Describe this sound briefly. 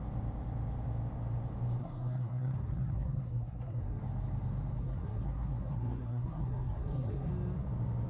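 Steady low drone of a Kenworth T880 heavy-haul truck's Cummins diesel engine running while driving, heard from inside the cab.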